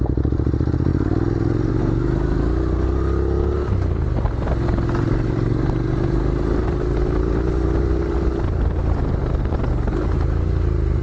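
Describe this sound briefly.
Honda NC700's 670 cc parallel-twin engine running under way at low revs, its pitch rising and falling with the throttle several times.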